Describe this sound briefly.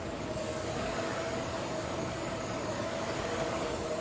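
EFI VUTEK 8-colour hybrid inkjet printer running, its print-head carriage moving back and forth across the media with a steady whine and hum.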